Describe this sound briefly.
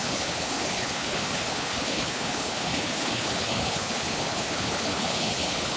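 Waterfall water rushing and cascading over boulders, a loud, steady, unbroken wash of noise.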